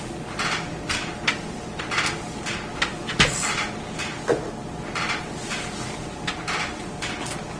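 Scattered soft clicks, taps and rustles of plastic Play-Doh tools and dough being handled on a tabletop tray, with one sharper knock about three seconds in.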